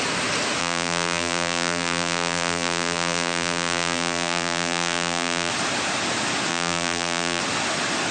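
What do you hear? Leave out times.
A steady, even rushing hiss that does not change.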